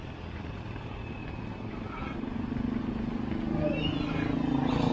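Motor vehicle engine running and growing steadily louder from about halfway in, as it draws near. A few short rising chirps sound over it near the end.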